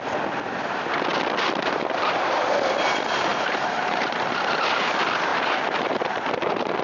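Steady city road traffic: cars, vans and buses driving past, mixed with wind buffeting the microphone.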